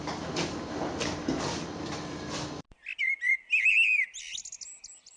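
Hands kneading and pressing soft bread dough in a bowl: soft rubbing and squashing with small knocks, which cuts off abruptly about three seconds in. After that comes a short run of bird chirps, quick high notes rising and falling.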